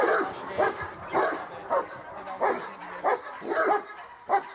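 Great Dane barking in a defence drill, lunging against its leash: a run of about eight deep barks, nearly two a second.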